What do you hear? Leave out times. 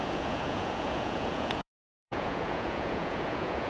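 Fast, muddy river rapids rushing over rocks: a steady, loud wash of water noise.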